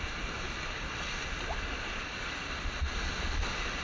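River rapids rushing and splashing steadily around an inflatable raft, with a few dull low thumps about three seconds in.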